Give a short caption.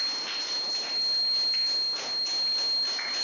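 The piezo buzzer of a transistor water-level indicator sounds one steady, high-pitched tone: the alarm that the water in the glass has reached the top level. A background hiss with scattered light taps runs under it.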